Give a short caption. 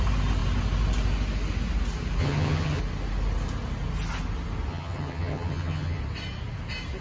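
Low rumble of passing motor vehicles, with a person's voice at times.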